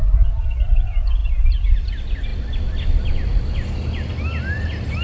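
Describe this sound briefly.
Songbirds at dawn: many short chirps and rising and falling whistled notes.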